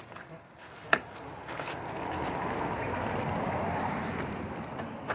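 A vehicle passing on the street, its tyre and road noise swelling and fading over about four seconds, with a sharp click about half a second in.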